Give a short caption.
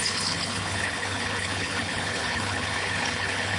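Drill press running.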